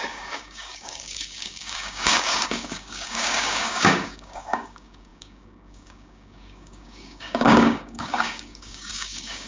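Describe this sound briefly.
A cardboard box being opened by hand.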